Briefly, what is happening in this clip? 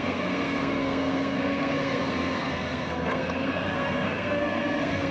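JCB tracked excavator's diesel engine running steadily under load, with the whine of its hydraulics shifting slightly in pitch as the boom and bucket dig.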